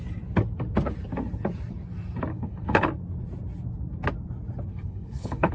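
Plywood tabletop being slotted onto an interlocking plywood base: several sharp wood-on-wood knocks, with a longer scrape about two and a half seconds in as the pieces are worked together. A steady low hum runs underneath.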